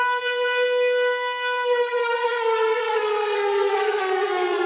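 Siren wail, one loud pitched tone held steady for about two seconds and then falling slowly and continuously in pitch.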